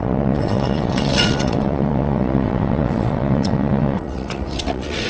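Steady, loud rumbling noise that drops away about four seconds in, with a couple of light glass clinks as green glass soju bottles are handled at a drinks fridge.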